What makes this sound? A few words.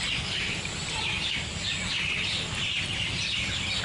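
bird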